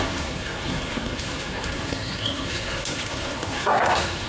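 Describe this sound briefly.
Cats eating wet food from a plastic tray close by: wet chewing and lapping, with scattered crackly smacks over a steady hiss and a few louder bursts.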